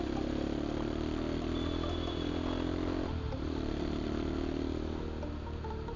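Motorcycle engine running steadily under throttle, over a constant hiss of rain and water spray from a flooded road. About three seconds in, the engine note drops briefly, then picks up again.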